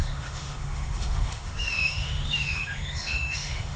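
Several songbirds chirping and whistling short, repeated notes over a steady low rumble.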